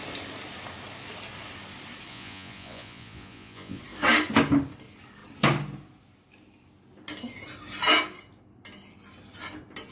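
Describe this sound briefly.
Water poured onto hot fried masala in a metal kadai hissing and sizzling.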